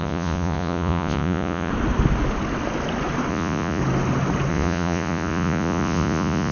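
Steady rush of flowing creek water with wind buffeting the microphone, over a faint low hum.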